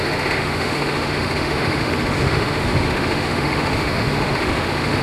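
A vehicle's engine running, a steady low rumble with road noise.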